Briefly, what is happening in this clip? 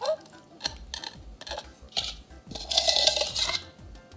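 Soy-and-teriyaki marinade poured from a ceramic bowl over raw chicken wings in another bowl.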